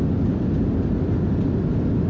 Sound effects > Vehicles
Commercial Jet Landing - Interior
Interior sound of a Southwest Airlines Boeing 737 commercial jet landing in Tulsa, OK.